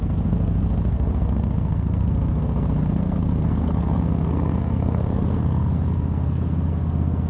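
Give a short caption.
Harley-Davidson V-twin motorcycle engine running steadily while riding on the road, heard from the bike with some wind noise.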